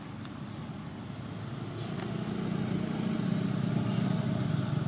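A motor vehicle's engine running low and growing steadily louder as it comes closer.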